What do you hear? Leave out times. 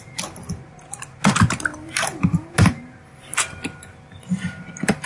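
Typing on a computer keyboard: irregular bursts of keystrokes.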